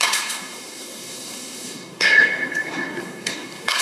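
Batting practice: a bat hitting a baseball with a sharp crack just after the start and again just before the end. About halfway there is a third sharp hit followed by a metallic ping that rings for about a second.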